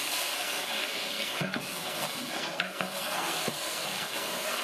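Whole spices sizzling in hot oil in a large aluminium pot, with a metal ladle stirring and knocking against the pot a few times.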